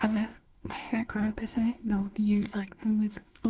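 A woman's voice close to the microphone in short, whispery syllables, with no clear words.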